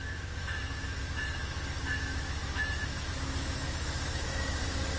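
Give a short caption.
Amtrak GE P42DC diesel locomotive passing close by with its engine running low and heavy.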